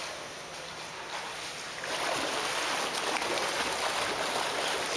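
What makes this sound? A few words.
swimming splashes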